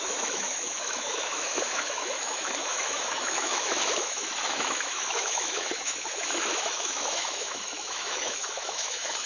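Shallow river water splashing and trickling, with small irregular splashes, as of people wading through the stream.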